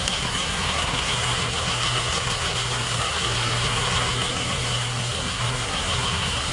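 Gray Marine 140 flathead six-cylinder marine engine of a 1954 Century Resorter idling steadily, with a steady high whine alongside.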